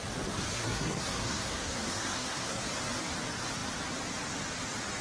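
Muddy floodwater rushing across a road in a flash flood: a loud, steady, even rush of water.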